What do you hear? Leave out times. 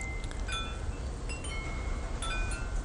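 Wind chimes ringing faintly: irregular, scattered tinkling notes at several different pitches, each fading away, over a low steady background rumble.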